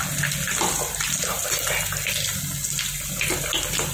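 Pizza pockets deep-frying in hot oil on a low flame: a steady sizzle with irregular crackles and pops from the bubbling oil.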